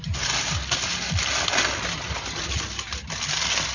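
Aluminium foil crumpled up by hand, a continuous crackling crinkle that starts a moment in and keeps on.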